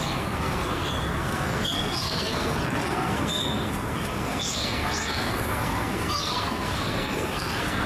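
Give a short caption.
Small birds chirping, many short high chirps scattered throughout, over a steady outdoor background hiss.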